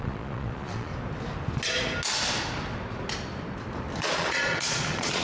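Sparring sabres clashing against each other and against bucklers: two sharp strikes about one and a half seconds in, then a quick flurry of about five near the end, each with a brief ring, over low wind rumble on the microphone.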